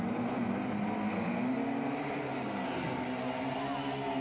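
Turbocharged VW Beetle drag car's engine revving hard, its pitch climbing, dipping about one and a half seconds in, then climbing and holding before it falls away at the end.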